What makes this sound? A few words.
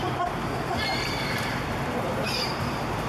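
gull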